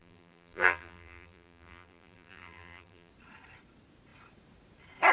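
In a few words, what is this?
dog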